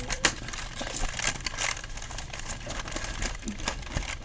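Cardboard chocolate advent calendar crinkling and crackling as fingers handle it, with a run of irregular small clicks.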